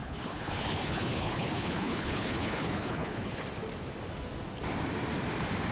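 Ocean surf breaking and white water rushing in around a camera held at water level. The foam washes over it near the end, dulling the sound's high end.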